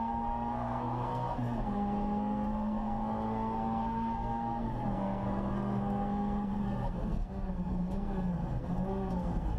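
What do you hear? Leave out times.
Škoda Favorit rally car's 1.3-litre four-cylinder engine at racing revs, heard from inside the cabin.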